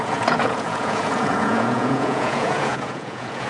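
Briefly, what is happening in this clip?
Speedboat engine running as the boat gets under way, with wind and rushing water.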